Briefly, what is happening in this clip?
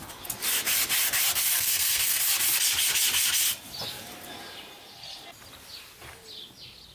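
Table saw motor spinning up with a rising whine.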